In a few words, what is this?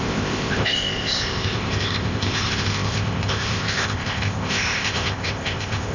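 machinery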